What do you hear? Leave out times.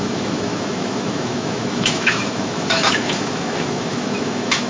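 Quaker parakeets bathing in a shallow dish of water, their wings and bodies making short splashes.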